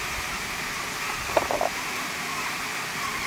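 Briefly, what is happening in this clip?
A freshly hived swarm of honey bees buzzing around and over the hive box, a steady hum.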